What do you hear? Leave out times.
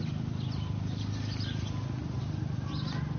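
Small birds chirping a few times, short high calls, over a steady low rumble.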